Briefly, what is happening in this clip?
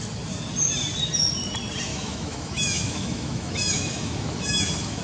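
Infant long-tailed macaque crying.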